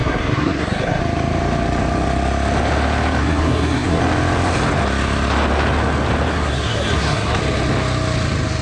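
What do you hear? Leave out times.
Motorcycle engine running while riding, loud and continuous, its pitch rising and falling with the throttle.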